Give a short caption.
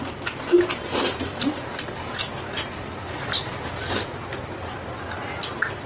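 Close-up eating sounds.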